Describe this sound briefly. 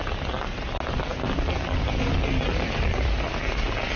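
Rain falling steadily on the street, an even hiss scattered with small drop ticks.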